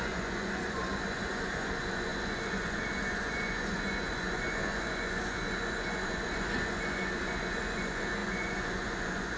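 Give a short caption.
Diesel train standing at the platform with its engine running steadily.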